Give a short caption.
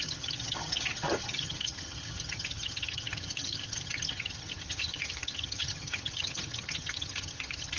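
Battered shrimp deep-frying in hot oil: a steady sizzle dense with small crackling pops.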